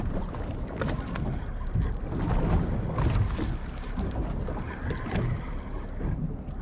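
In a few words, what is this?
wind and water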